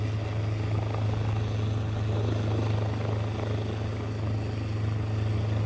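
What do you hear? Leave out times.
Zhonglian F27 ultralight helicopter's engine and rotor running in a steady drone during a factory test flight, with the helicopter lifting into a low hover over the helipad.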